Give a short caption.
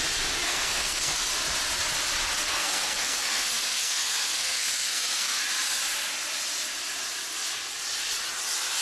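Loud, steady hiss of steam escaping from a Hunslet saddle-tank steam locomotive, with no exhaust beat.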